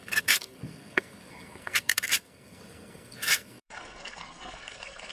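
A tapper's knife slicing thin shavings off the cut tip of a coconut flower spathe in several short scraping strokes. Then, after a break, toddy (palm sap) poured from a plastic jerry can into a pot with a steady splashing trickle.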